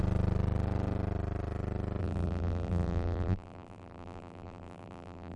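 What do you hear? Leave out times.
A loud, steady low buzzing drone with a dense hum.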